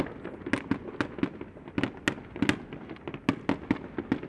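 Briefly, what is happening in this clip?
Fireworks display.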